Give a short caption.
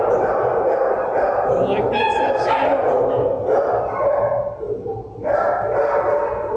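Many dogs barking and yipping at once in a shelter kennel block: a loud, near-continuous din with brief lulls.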